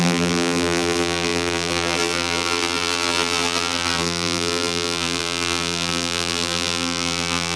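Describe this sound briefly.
2020 Toyota Supra engine with a newly installed Precision 6262 top-mount single turbo starting for the first time.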